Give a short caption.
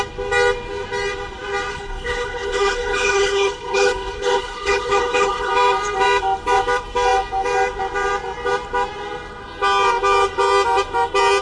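Many car horns honking at once in a protest caravan: several steady held horn tones overlapping with many short, repeated toots from the passing cars.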